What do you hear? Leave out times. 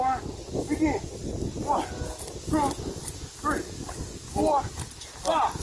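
Indistinct voices of several people talking during group exercise, over a low steady rumble.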